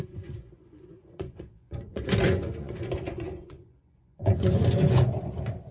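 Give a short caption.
Dishwasher being loaded: its wire racks rattle as they slide on their rails, with a series of knocks and clatters.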